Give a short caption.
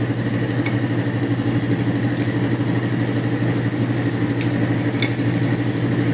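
Steady low machine hum from an appliance or fan in the room, with a handful of faint, scattered clicks as a plastic suppressor is screwed onto an aluminium air-rifle barrel shroud.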